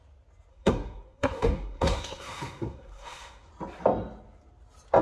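New exhaust tailpipe section knocking and scraping against the underbody as it is handled into position: a quiet second and a half, then a run of irregular sharp knocks and rubs.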